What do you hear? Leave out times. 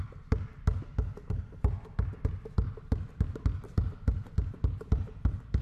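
A basketball bouncing low and fast on a hardwood court in a spider dribble.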